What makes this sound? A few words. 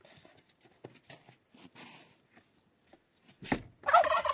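turkey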